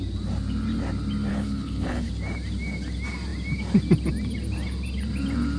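Rural pasture ambience: insects pulsing steadily and birds chirping over a low steady rumble, with two brief thumps about three and a half seconds in.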